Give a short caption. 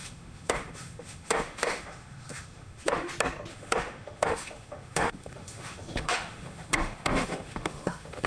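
Cleaver chopping through raw chicken on a round wooden chopping block.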